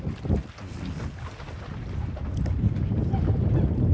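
Wind buffeting an outdoor microphone: a low rumble that grows louder in the second half, with faint voices in the background early on.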